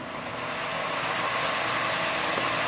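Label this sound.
immersion blender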